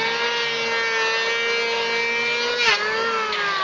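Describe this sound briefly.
Handheld electric woodworking power tool spinning up with a rising whine and running at high speed.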